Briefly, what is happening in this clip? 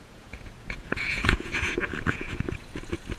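Water pouring and trickling from an aquarium filter outflow into a turtle tank.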